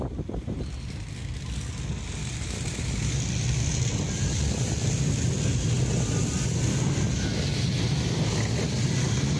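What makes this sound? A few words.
tram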